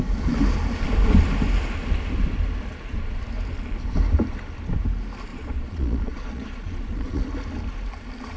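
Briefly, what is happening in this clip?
River water rushing and splashing around an inflatable tandem kayak running through fast, broken water, with paddle splashes and wind buffeting the microphone. A few sharp thumps stand out.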